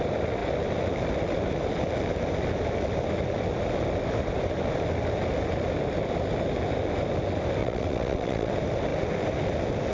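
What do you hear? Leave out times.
Apollo Jet Star microlight trike's engine and pusher propeller running steadily in level cruise, heard from a wing-mounted camera in the rushing airflow.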